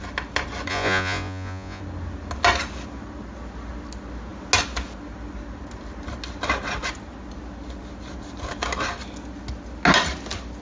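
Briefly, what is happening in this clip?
Kitchen knife slicing raw chicken breast on a glass dish.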